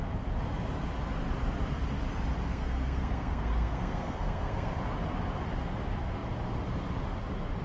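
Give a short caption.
Steady road-traffic noise: an even rumble and hiss of passing vehicles, with no single event standing out.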